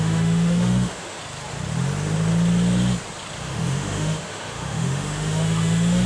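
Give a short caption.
Pickup truck's engine revved hard again and again, about six surges that climb in pitch and cut off suddenly, as the 4x4 struggles to climb out of a river onto the bank.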